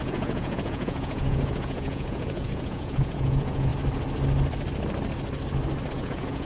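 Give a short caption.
Helicopter in flight heard from aboard: a steady low drone of rotor and engine.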